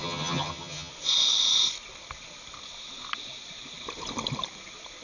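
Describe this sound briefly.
Scuba diver breathing through a regulator underwater at depth: a slow breath in.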